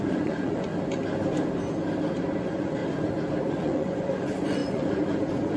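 Steady machinery hum holding a few constant tones, with a few faint clicks as the compression-tester hose is handled.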